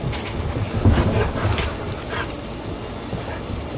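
Dogs playing: scattered thumps and scuffling, loudest about a second in, with a few short whimpers.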